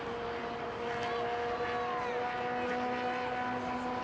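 A steady motor drone holding one pitch, with faint shouts over it.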